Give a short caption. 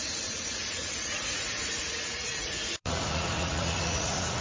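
Steady hissing machine noise.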